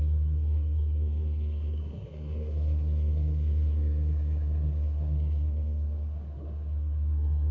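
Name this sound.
train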